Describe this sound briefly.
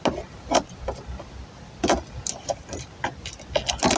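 Sharp plastic clicks and light metal rattles from handling a Land Rover Freelander remote key fob's empty shell and its key ring on a dashboard. A few single clicks come first.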